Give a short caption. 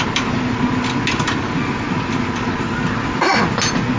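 Hand work on a Yamaha Mio scooter engine under assembly: scattered light clicks of tools and parts.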